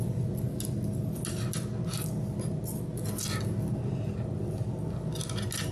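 Plastic beads and plastic lacing cord being handled while beads are strung on: scattered small clicks and rustles, over a steady low room hum.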